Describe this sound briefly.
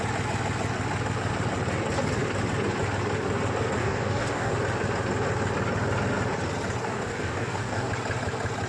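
Tractor engine running steadily at low speed, heard close up from the driver's seat.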